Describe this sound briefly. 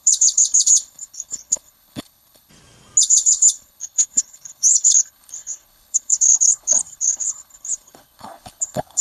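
Blue-crowned hanging parrots calling.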